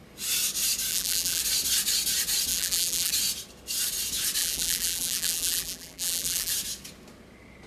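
Kitchen knife blade being stroked back and forth on a wet whetstone: quick, gritty scraping strokes that start about half a second in and come in three runs, with two brief pauses.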